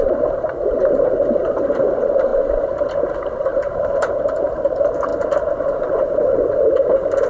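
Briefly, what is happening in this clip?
Muffled underwater sound from a camera in a waterproof housing: a steady, dull rushing of water and bubbles, scattered with sharp clicks and knocks.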